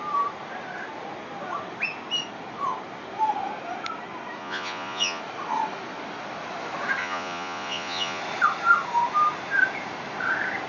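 Pied butcherbird singing: a long string of short notes of varying pitch, some gliding up or down, over a steady background hiss.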